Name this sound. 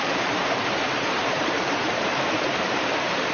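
stream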